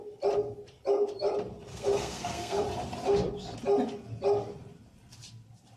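Dog barking repeatedly in a shelter kennel, about two barks a second, stopping about four and a half seconds in.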